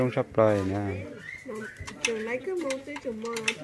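A voice speaks briefly at the start. After that a bird gives repeated low calls, a few each second, until the end.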